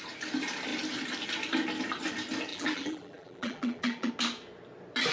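Water poured from a plastic bottle into the stainless-steel top chamber of a gravity-fed water filter, a steady splashing pour that breaks into several short glugs as the bottle empties. A brief louder rush of noise comes near the end.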